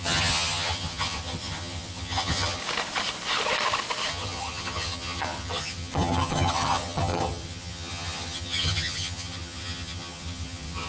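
Handling noise as a wristwatch on a leather strap is taken out of its presentation box: scattered light rustling and clicking, with a few dull knocks about six to seven seconds in, which are the loudest part.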